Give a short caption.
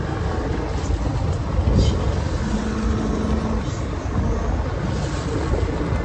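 Steady low rumble of a boat on open sea.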